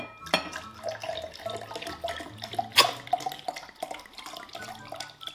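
Homemade pomegranate juice being poured into a glass, glugging and splashing. There is one sharp click about two and a half seconds in.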